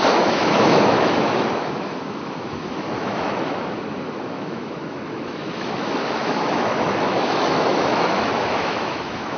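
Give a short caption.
Sea waves breaking on a sandy beach.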